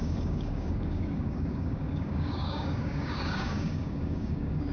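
A vehicle driving on the road: a steady low rumble of engine and tyre noise.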